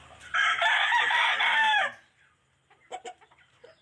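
Rooster crowing once, a loud call of about a second and a half starting about half a second in.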